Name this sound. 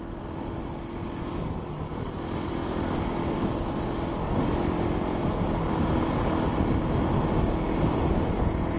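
dirt bike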